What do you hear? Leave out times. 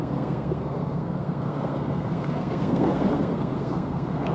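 Low steady drone of a passing cement carrier under way.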